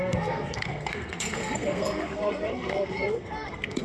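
Spectators' voices chattering at a youth baseball game, then near the end one sharp crack of a metal youth bat hitting the ball.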